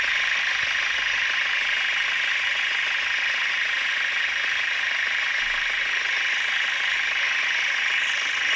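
Car engine idling with its turbocharger's compressor inlet open (intake pipe removed), a steady hiss of air being drawn into the compressor. This is the idle stage of a check for oil leaking from the turbo's compressor side.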